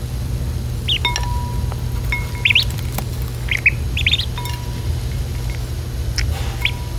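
Ducklings peeping softly: a scatter of short, high, rising chirps. There is a brief rustle near the end.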